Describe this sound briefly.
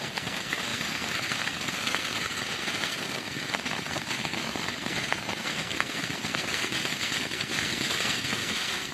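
Howler Fountain consumer fountain firework burning with a loud, steady rushing hiss.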